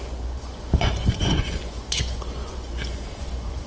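Serrated steak knife and fork cutting through a cooked steak on a plate, the metal clicking sharply against the plate about a second in and again a little after two seconds, with fainter scrapes between.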